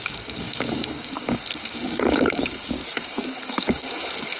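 Underwater noise picked up through a camera's waterproof housing: scattered sharp clicks and crackles, with a louder rushing burst of water noise about two seconds in.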